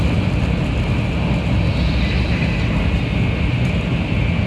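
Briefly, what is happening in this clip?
Taiwan High Speed Rail 700T train heard from inside the passenger cabin while running at speed: a steady, even rumble of wheels and air with a faint high whine over it, and heavy rain striking the window glass.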